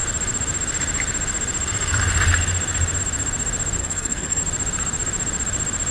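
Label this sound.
ambience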